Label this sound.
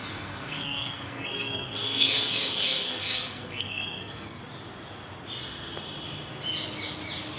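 parrot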